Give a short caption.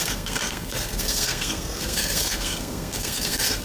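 Narrow knife blade scraping wood inside the bore of a small hollow wooden pipe.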